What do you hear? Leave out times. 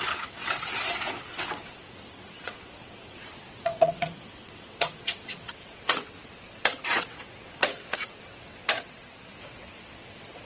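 A knife chopping, cutting and splitting green bamboo on a wooden chopping block: irregular sharp knocks.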